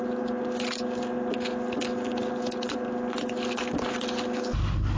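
Small cardboard box being opened and handled: irregular crinkles, scrapes and clicks of card and paper flaps.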